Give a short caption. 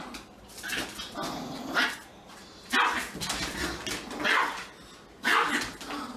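A Pomeranian barking in sharp yaps, about eight barks at uneven intervals, some in quick pairs. It is warning off a much larger dog that is trying to sniff her.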